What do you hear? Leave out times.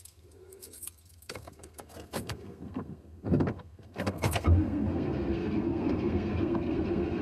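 A couple of sharp knocks.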